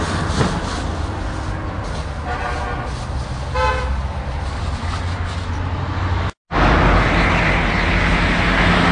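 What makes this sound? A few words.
traffic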